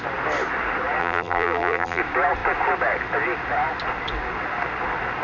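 Elecraft K3 transceiver receiving single-sideband on the 2-metre (144 MHz) band: a steady band-limited hiss with a weak, noisy voice of a distant station coming through over a sporadic-E path, clearest in the first half and fading toward the end. The distant operator is repeating his call sign in answer to a request.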